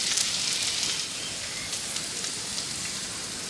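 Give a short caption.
Meat sizzling as it fries, a steady high hiss dotted with sharp crackles and spits of fat.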